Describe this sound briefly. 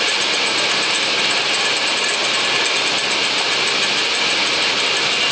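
Raimann KR 310E chain-feed multi-rip saw running steadily: the spinning saw blade and its motor give a continuous high whirring hiss over a low hum, together with the rattle of the moving feed track.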